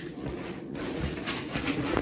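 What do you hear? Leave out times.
Two Patterdale terriers chasing and play-fighting on paving stones: a run of quick scuffles and clicks with dog sounds.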